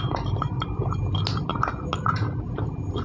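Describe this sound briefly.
Slate pencil being bitten and chewed: sharp crisp snaps and crunches at irregular intervals, some louder cracks standing out among softer chewing.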